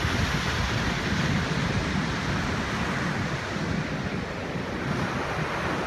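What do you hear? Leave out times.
Ocean surf breaking on a sandy beach: a steady rush of whitewater, with wind gusting on the microphone.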